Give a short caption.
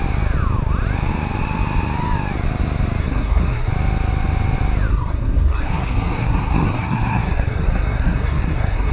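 Quadcopter drone's electric motors and propellers whining, the pitch wavering and dipping sharply several times as the throttle changes, over a steady low rumble.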